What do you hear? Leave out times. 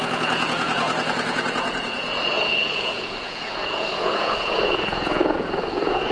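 AH-64 Apache attack helicopter flying a display.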